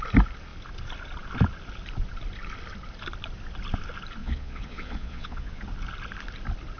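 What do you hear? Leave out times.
Water lapping and splashing against a kayak's hull as it moves through choppy water, in a steady, uneven patter.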